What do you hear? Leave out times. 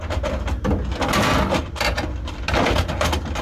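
Plastic covers of an office printer being handled and pulled off: a run of clicks, knocks and scrapes.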